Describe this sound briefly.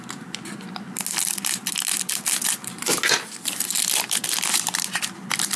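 Foil wrapper of a Panini Adrenalyn XL trading-card booster pack being crinkled and torn open by hand, in several short spells of crackling.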